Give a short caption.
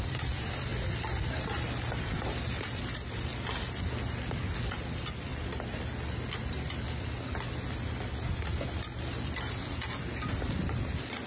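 Egg and oysters sizzling on a hot griddle, a steady frying hiss with many sharp crackles.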